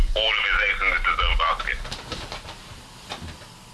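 A man's voice coming over a telephone line, thin and tinny, for about the first two seconds, after which the line goes quiet.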